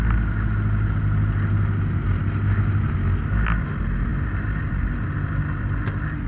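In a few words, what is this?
race car engine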